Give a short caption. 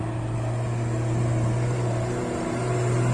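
An old bonneted truck loaded with hay drives toward the listener: a steady low engine hum over road and wind noise, growing louder as it nears.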